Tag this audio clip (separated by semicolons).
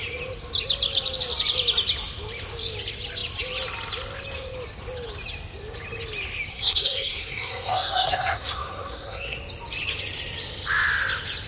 crows; field-recording; birdsong; pigeons; morning; farm; roosters; sunrise; woodpeaker; coutryside; birds; nature